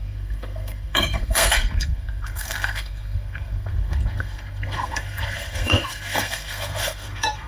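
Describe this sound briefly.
Cutlery clinking and scraping on a plate during a meal, in scattered strokes.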